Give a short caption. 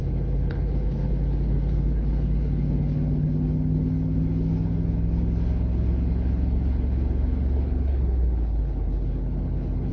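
5.3-litre iron-block LS V8 swapped into a Ford Mustang, driving away through the gears of its manual gearbox.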